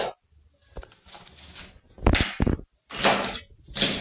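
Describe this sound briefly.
Kitchen knife chopping tender nopal (prickly pear cactus pad) into small squares against a plate.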